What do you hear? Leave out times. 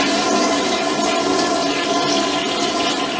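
Toilet flushing.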